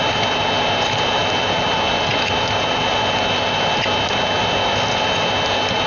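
Soldering new MOSFET legs on the underside of a circuit board: a quiet, steady background hiss with a few faint, sharp ticks as the iron and solder work along the joints.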